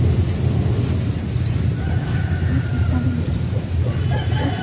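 Wind rumbling on the microphone, with a rooster crowing faintly in the background.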